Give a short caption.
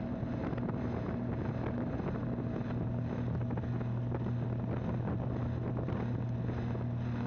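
Carrier outdoor air-conditioner condensing unit running: a steady hum from its Bristol reciprocating compressor over the rushing air of the condenser fan, a compressor that the owner believes is close to failing.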